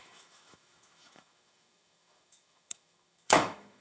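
Bowtech Eva Shockey Gen 3 compound bow shot at 50 lb with a 350-grain arrow: a faint click, then a sharp shot about three and a half seconds in that dies away within half a second.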